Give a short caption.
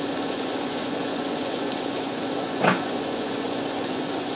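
Round scad sizzling steadily in a frying pan, with a low constant hum underneath. A few sharp clinks and knocks of kitchen utensils and dishes break in.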